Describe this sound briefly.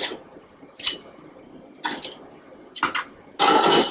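Metal tongs clicking and scraping against a deep fryer's wire mesh basket as fried shrimp are picked out, in short scattered clicks.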